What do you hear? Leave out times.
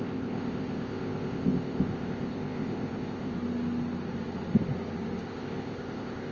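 Steady idling hum of a standing NJ Transit commuter train of Comet coaches powered by a GP40PH-2B diesel locomotive.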